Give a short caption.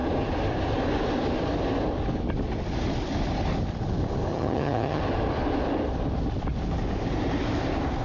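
Wind buffeting an action camera's microphone at speed, mixed with edges scraping and sliding over groomed snow during a downhill run: a loud, steady rush with brief swells of hiss.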